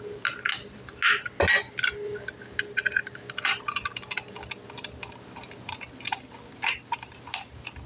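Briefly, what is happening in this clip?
Small plastic toy railway wagon being taken apart and put back together with a screwdriver: scattered light clicks and taps of plastic parts and the metal tip.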